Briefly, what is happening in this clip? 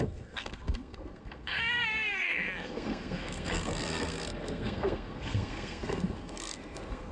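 Scattered knocks and clatter on board a small fishing boat.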